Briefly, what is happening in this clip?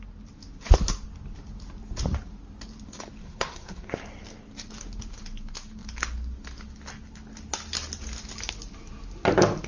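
A knife slitting the shrink-wrap film on a plastic CD jewel case, and hands peeling it off.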